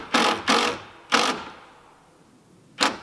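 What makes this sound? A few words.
cordless drill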